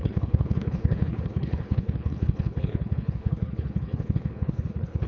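A vehicle engine idling close by, a loud, even low throb.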